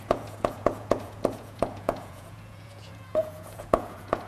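Chalk tapping and scraping on a chalkboard during handwriting: a run of short, sharp clicks, about two or three a second, at an uneven pace.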